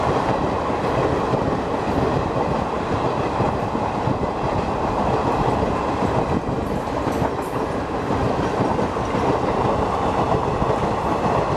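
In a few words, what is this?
train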